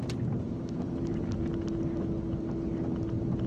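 Steady low rumbling noise with a steady hum running through it, the hum growing clearer about a second in.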